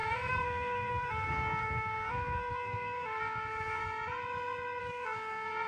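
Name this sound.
siren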